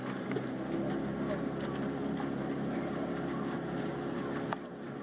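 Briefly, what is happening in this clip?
Engine of a motor launch running steadily under way.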